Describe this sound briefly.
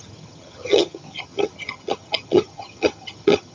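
Close-miked chewing of a mouthful of food with the mouth closed.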